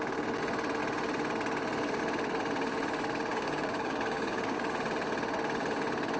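A small motor running steadily, with a constant hum and a fast, even rattle that does not change in pitch or loudness.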